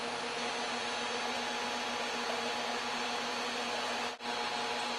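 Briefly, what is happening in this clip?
A 10 kW resonant-lock induction heater running under load while it heats an iron billet: a steady hum with a few fixed tones over a hiss.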